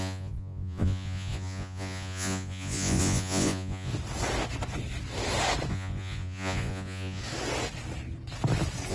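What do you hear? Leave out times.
Rustling and swishing of kimono fabric bolts and their wrappings being handled and unrolled, in uneven strokes.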